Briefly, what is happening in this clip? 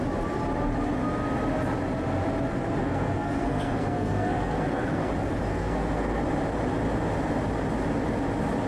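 Tatra T6A5 tram heard from inside the passenger car while under way: a steady running rumble of wheels and running gear.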